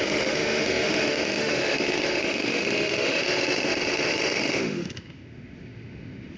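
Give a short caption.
Small two-stroke gasoline engine of a Rovan Baja RC buggy idling steadily on its freshly overhauled carburetor.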